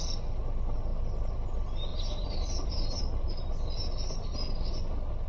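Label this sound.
bird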